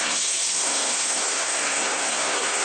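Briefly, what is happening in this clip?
Water running hard from a bathtub spout as a freshly repaired tub/shower valve is tested.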